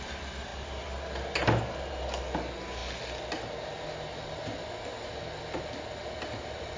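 A wooden aileron frame knocks once onto a laminate table about one and a half seconds in, then light clicks and taps as it is handled. Underneath, a steady hum and noise from an electric heat gun warming the glued wooden joints to soften the epoxy.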